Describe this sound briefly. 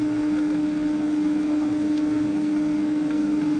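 Steady cabin noise inside a Boeing 777-200 airliner on the ground before takeoff: an even rumble with one strong, constant low hum and a fainter tone above it, unchanging throughout.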